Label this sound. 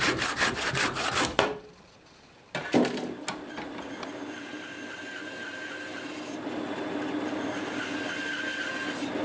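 saw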